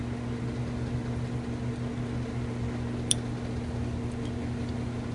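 Steady low electrical hum, with one short click a little past halfway from the small relay on the capacitor tester's circuit board as it switches the test between the two capacitor posts.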